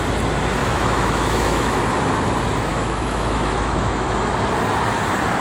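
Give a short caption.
Steady traffic noise from a multi-lane expressway: cars, buses and trucks passing at speed.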